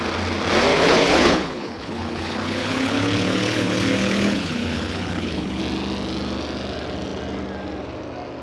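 Two Corvette drag cars launching side by side and accelerating hard down the strip. A loud blast at the launch about a second in, then engines rising in pitch before dropping and fading as the cars pull away.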